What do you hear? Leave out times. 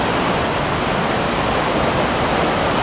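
White-water rapids of a mountain river, a loud, steady rush of water pouring over and around boulders.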